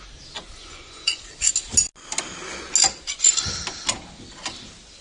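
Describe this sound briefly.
Metal clinks and knocks of a steel spanner and fittings on brass flare nuts as copper refrigerant pipes are joined and tightened. The sounds come in scattered short taps.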